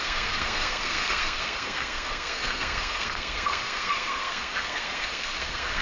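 Whitewater rapid rushing and splashing around a kayak, heard close from the boat, with paddle strokes in the water. A single sharp knock about halfway through.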